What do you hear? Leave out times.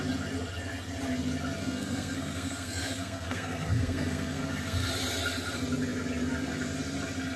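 Aquarium pump running: a steady low hum over an even wash of water noise.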